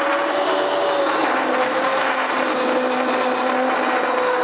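Handheld immersion blender running continuously in a bowl of chunky tomato sauce, puréeing it smooth. The motor gives a steady whine.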